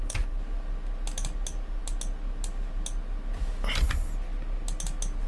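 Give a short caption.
A computer keyboard clicking irregularly as keys are pressed, over a steady low hum.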